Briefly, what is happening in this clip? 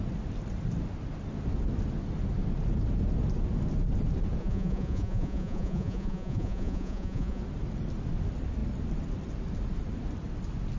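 Steady heavy rain with rolling thunder.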